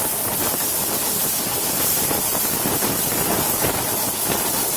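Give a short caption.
Crown two-foot-gauge steam locomotive running with a steady hiss.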